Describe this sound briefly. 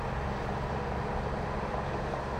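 Shantui DH17 crawler bulldozer running steadily as it works, a continuous mechanical drone with no breaks.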